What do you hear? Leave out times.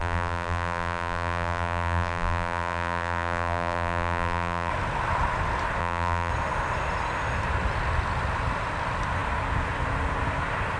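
Open-air field ambience.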